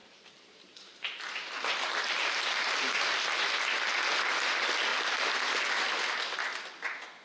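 Audience applauding. The clapping starts about a second in, swells quickly, and dies away near the end.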